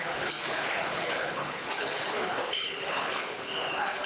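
Metal forks and spoons clinking against ceramic plates and bowls as people eat, a few light clinks heard over a busy dining-room background.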